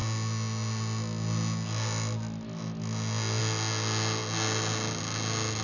window resonating
heavy window resonance
10 September 2011, 15:12